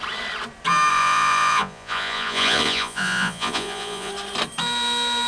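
Motors of an automated pipetting robot moving its arm and syringe: a series of electric whines, some rising and falling in pitch as a move speeds up and slows down, others held steady for about a second, with short pauses between moves.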